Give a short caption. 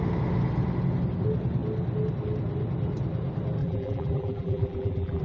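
Cabin noise of a Karosa LC735 coach on the move: a steady low diesel engine and road rumble.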